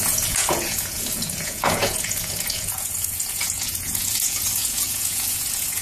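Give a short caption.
Egg-battered beancurd skin shallow-frying in hot oil in a non-stick pan: a faint, steady sizzle. A handful of sharp clicks come from chopsticks against the pan as the pieces are turned.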